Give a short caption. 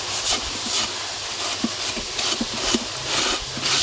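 A wad of paper towel rubbed back and forth over the ridged plate of an electric grill, wiping off grease and burnt-on bits in quick, repeated strokes.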